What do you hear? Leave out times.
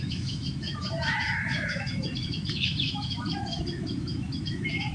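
Several birds chirping and calling.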